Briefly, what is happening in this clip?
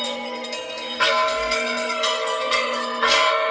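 Church bells ringing, several bells of different pitch sounding together.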